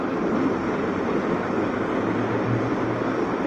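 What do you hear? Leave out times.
Handheld gas torch burning steadily as its flame heats a knife blade: a continuous rushing noise with no breaks.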